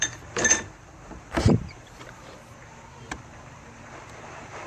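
Small objects on a desk clinking and knocking as they are handled and set down. There is a louder thud about one and a half seconds in, and a sharp click near the middle.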